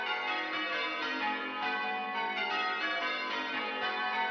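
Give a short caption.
Village church bells rung in rounds: the bells strike one after another down the scale, the descending run repeating over and over.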